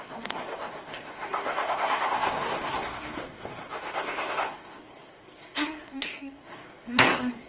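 Felt-tip markers scribbling on stretched canvas: a dense, scratchy rubbing for about three seconds. A few short vocal sounds follow near the end, the loudest about seven seconds in.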